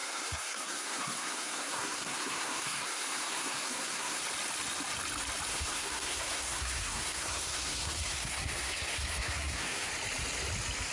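Steady splashing of spring water pouring from a mossy rock outlet, with irregular low rumbles from about halfway through.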